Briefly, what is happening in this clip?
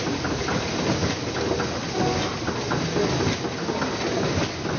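Small vertical single-cylinder stationary engines running together, a steady mechanical clatter of rapid clicks with steam hiss.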